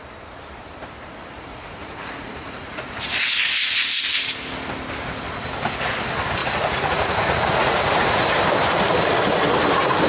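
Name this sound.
steam train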